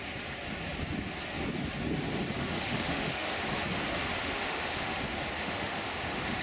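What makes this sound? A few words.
sea waves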